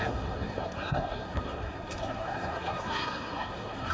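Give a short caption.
Athletic shoes squeaking in short, scattered chirps on an indoor volleyball court during a rally.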